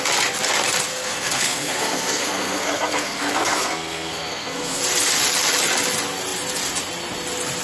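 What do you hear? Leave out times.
Hoover WindTunnel XL Pet upright vacuum cleaner running steadily on carpet while sucking up scattered confetti-like debris, with irregular crackling and rattling as the pieces are pulled up into the machine.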